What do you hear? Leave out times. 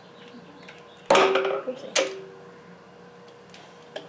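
Metal hand tools (a ratchet, extension and spark plug socket) clanking while being handled.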